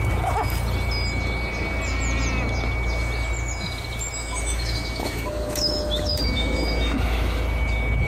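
Outdoor ambience of birds chirping intermittently over a steady low rumble, with a thin steady high tone that drops out briefly past the middle.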